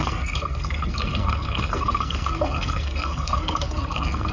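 Water pouring from a large plastic bottle into the filler neck of a laser welder's water chiller tank, a steady trickling splash with little drips, over a low hum.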